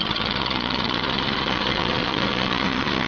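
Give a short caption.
Massey Ferguson 240 tractor's diesel engine working under load, its pitch slowly rising, as it tows a Massey Ferguson 260 that would not start on a chain to tow-start it.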